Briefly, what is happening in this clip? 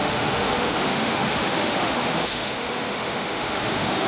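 Roller flour mill machinery running.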